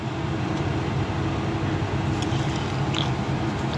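A steady low mechanical hum, like a fan or air conditioner running, with a couple of faint clicks in the second half.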